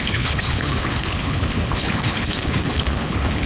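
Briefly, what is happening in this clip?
Marinated chicken pakodi pieces deep-frying in a kadai of hot oil.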